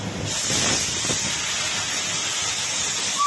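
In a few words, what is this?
steam locomotive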